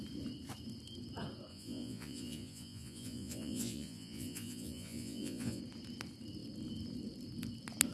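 Cardboard bonfire crackling with scattered sharp pops, one louder pop near the end, over a low steady rush. Crickets trill steadily in the background.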